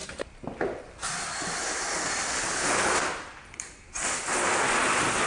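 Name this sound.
hose nozzle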